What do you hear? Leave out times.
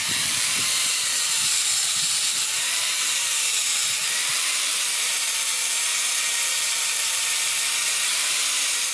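Electric angle grinder with an abrasive disc grinding rusty steel, starting abruptly and running continuously. Its motor whine repeatedly dips and recovers as the disc is pressed into the metal.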